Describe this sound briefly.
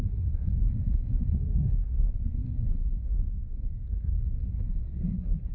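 Car engine and tyre rumble heard from inside the cabin while driving: a steady low rumble with a few small knocks.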